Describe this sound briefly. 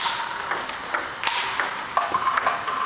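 Table tennis rally against a ball robot: a quick, steady run of sharp plastic clicks as topspin balls are fired, bounce on the table and are struck back with a bat faced with XIOM Janus DF 1.5 rubber.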